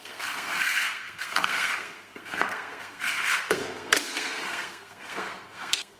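Stainless-steel sausage stuffer being closed and worked: several short bursts of metal scraping and rubbing, with a few sharp clicks and knocks from about the middle on.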